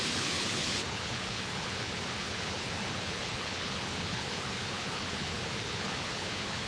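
Steady rushing noise with no distinct events. About half a second in it drops a little in level and loses its highest hiss, then holds even.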